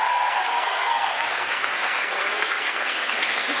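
Audience applauding with steady clapping.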